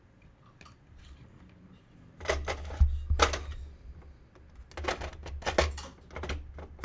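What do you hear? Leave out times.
Irregular clicks, clinks and knocks of small hard objects being handled and set down, in clusters with dull thumps underneath.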